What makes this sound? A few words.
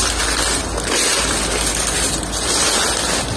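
footsteps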